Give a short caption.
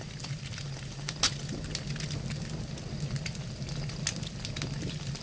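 Eggs sizzling in a frying pan over a bed of burning matchsticks.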